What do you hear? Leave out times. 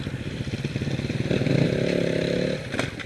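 Off-road motorcycle engines idling.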